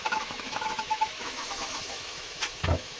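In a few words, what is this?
frying food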